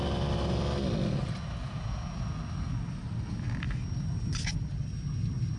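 Petrol brush cutter engine dropping from high revs, its pitch sliding down for about a second and a half, then running at a low idle. There is a single sharp click near the end.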